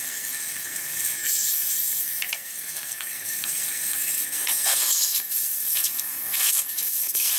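Air hissing steadily out of a fat bike tire's Schrader valve as the valve core is unscrewed, the tire deflating, with a few faint clicks of the tool at the valve.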